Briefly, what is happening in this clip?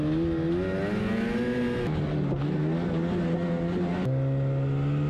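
Yamaha Phazer snowmobile's two-stroke twin with an aftermarket pipe, running at a high, steady pitch under way.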